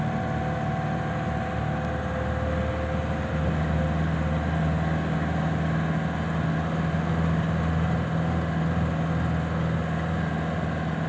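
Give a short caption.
Vehicle engine running steadily under way, with road noise.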